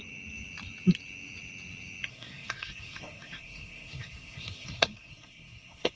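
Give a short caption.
Steady high-pitched chorus of night insects, likely crickets, with a few scattered sharp clicks and knocks.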